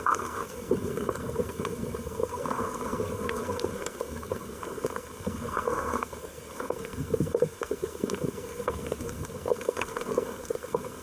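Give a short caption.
Underwater reef ambience picked up through a speargun-mounted camera's housing: a dense crackle of irregular clicks over a faint steady hum.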